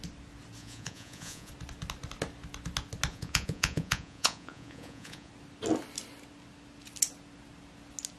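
Light clicks and scratches of fingertips and a fingernail working a laptop's battery cable connector loose from its motherboard socket, busiest in the first half, with one louder knock about five and a half seconds in.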